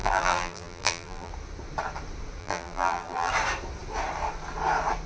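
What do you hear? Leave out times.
Metal ladle stirring thick sambar in a metal cooking pot: repeated scrapes and clinks of the ladle against the pot's sides and bottom.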